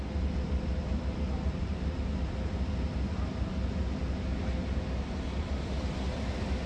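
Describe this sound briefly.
Steady cabin noise of an intercity bus driving fast in heavy rain: a low engine and road rumble with a faint steady hum, under a continuous hiss of rain and tyre spray.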